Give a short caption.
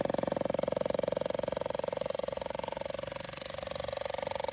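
Jackhammer chiselling into a shale rock face, running almost continuously.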